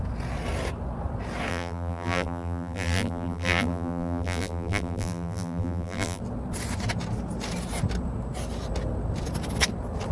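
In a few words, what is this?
leather handling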